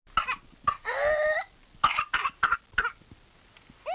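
A person in a whooping cough (pertussis) fit: two coughs, then a long, crowing intake of breath that rises in pitch, then a quick run of four coughs. This cough-and-whoop pattern is the classic sign of whooping cough.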